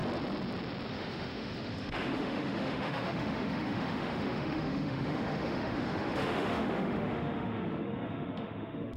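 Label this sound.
noise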